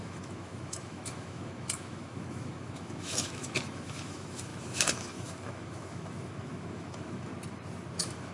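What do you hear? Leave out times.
Plastic Lego bricks clicking and rattling as they are handled: about a dozen short, sharp clicks at irregular intervals over a steady hiss of recording noise.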